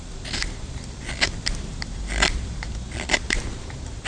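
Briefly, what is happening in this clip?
Victorinox Fieldmaster Swiss Army knife's large blade shaving a wooden stick: about ten short, crisp slicing strokes at irregular intervals.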